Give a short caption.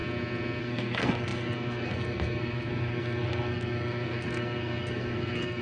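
Steady electrical hum made of several fixed tones.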